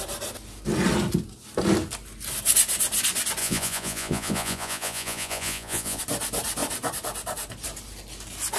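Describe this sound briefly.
Hand sanding of a small speaker cabinet's painted surface with sandpaper.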